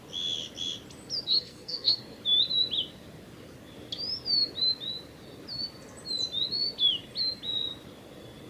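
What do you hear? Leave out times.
Male blue-and-white flycatcher singing.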